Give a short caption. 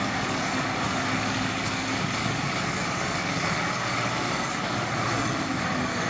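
Big diesel engines of a Caterpillar 992G wheel loader and a 777C haul truck running under load, their pitch rising and falling as the loader works.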